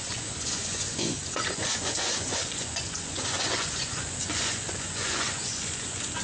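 Dry rice grains rattling and pattering in a small steel cup and on a bamboo winnowing tray as they are scooped by hand, with a few sharp clicks of metal and grain clustered about a second and a half to three seconds in and again near the end. A steady high insect drone runs throughout.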